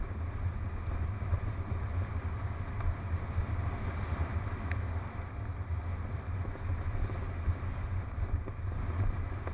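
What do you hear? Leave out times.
Wind rushing over a helmet camera's microphone with the rumble of a mountain bike's tyres running fast down a dirt forest trail.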